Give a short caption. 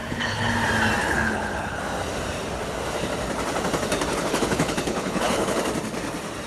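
Amtrak Pacific Surfliner passenger train, led by a Charger diesel locomotive, passing through a station without stopping.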